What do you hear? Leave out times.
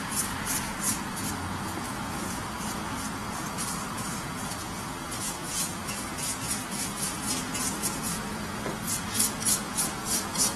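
Paintbrush strokes on bare wood.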